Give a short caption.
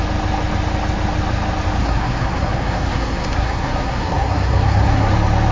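Cessna 172's piston engine heard inside the cabin, a steady drone on the ground after landing.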